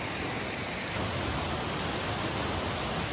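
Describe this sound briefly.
Waterfalls and a stream cascading over rock: a steady rush of falling water.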